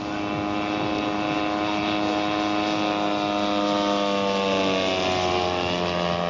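Engine and propeller of a large-scale RC model aeroplane running steadily in flight, its pitch slowly falling.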